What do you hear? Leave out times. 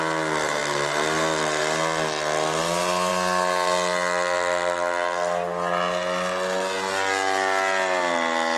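Desert Aircraft DA-85 single-cylinder two-stroke petrol engine and propeller of a 40% scale Giles 202 model aerobatic plane, running in flight with its pitch rising and falling through the manoeuvres.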